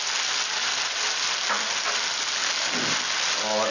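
Chilli-soy sauce sizzling steadily in a hot wok, with an even hiss and a single light click partway through.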